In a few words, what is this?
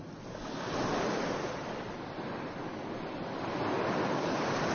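surf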